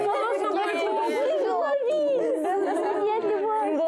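Several high voices talking and exclaiming over one another at once, with no single clear speaker.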